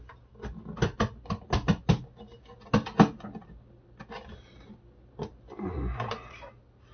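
Hard plastic clicks and knocks as the black iron holder is pushed and worked onto the plastic housing of a Merece ST-2090D soldering station. The sharp taps come one after another, with a short stretch of scuffing and rubbing near the end.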